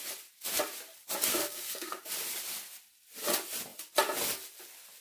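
Plastic foil packaging rustling and crinkling in irregular bursts as a part is unwrapped, with a sharp knock a little after four seconds in.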